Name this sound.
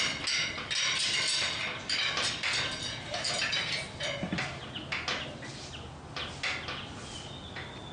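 macaw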